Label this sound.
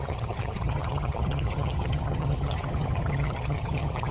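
wind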